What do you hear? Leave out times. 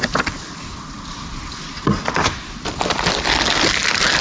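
Plastic packaging crinkling and rustling as a bagged wiring harness and a plastic-wrapped car radio unit are handled and unwrapped.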